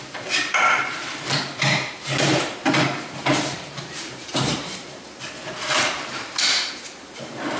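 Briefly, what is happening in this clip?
Wooden drawers running on metal drawer slides, pulled open and pushed shut one after another: about a dozen short rolling rattles and sharp knocks as the drawers reach their stops.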